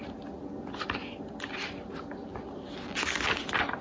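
A picture book being handled and its cover opened: a faint rustle about a second in, then a short burst of paper rustling and crinkling near the end.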